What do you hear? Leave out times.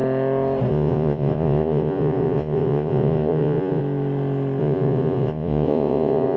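Yamaha MT-09's three-cylinder engine through a Yoshimura R55 slip-on exhaust, running at highway speed. Its pitch steps and eases lower as the bike slows.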